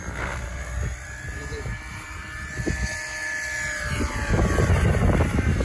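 Kraken 700 electric RC helicopter in flight: rotor and electric motor noise with a high whine that bends up and back down in pitch in the middle as it manoeuvres. Near the end a louder low rush of wind on the microphone comes in over it.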